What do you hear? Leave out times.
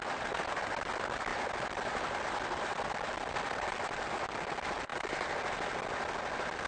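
Passenger train running on the track: a loud, steady, dense rattle and clatter, with a faint steady whine under it.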